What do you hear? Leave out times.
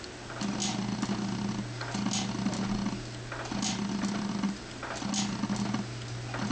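Motorized baby cradle swing running: its motor hums in short, regular pulses over a steady low drone.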